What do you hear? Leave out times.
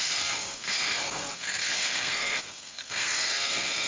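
Electric jackhammer hammering into a concrete floor in long, loud runs with brief pauses.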